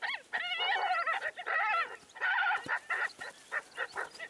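Ethiopian wolves squealing and whining as they play-fight, with wavering high calls in the first half giving way to a quick run of short yips.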